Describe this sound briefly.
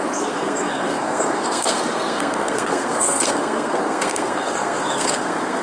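Morakniv 106 carving knife shaving a wooden stick while feather-sticking, its blade biting deep.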